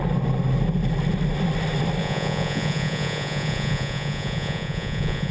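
Engine of a 2011 Subaru WRX, its 2.5-litre turbocharged flat-four, running steadily under load as the car drives a gravel rally course, mixed with road and wind noise.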